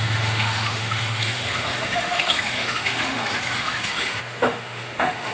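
Water running from a tap, stopping about four seconds in, followed by two short sharp knocks.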